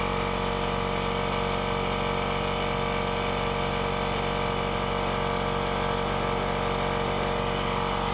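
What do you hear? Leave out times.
Campbell Hausfeld twin-tank air compressor running steadily, pumping up its tanks.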